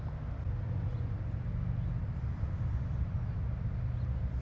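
Steady low rumble with no distinct sounds over it.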